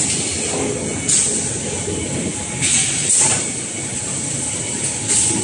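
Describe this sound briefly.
Toilet-roll paper production machinery running with a steady mechanical noise, broken by about five short bursts of hiss.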